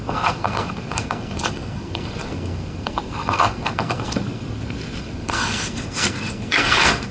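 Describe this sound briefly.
Hand carving gouge cutting into a plywood woodcut block: short, irregular scraping strokes as the blade lifts out slivers of wood, with sharper clicks now and then.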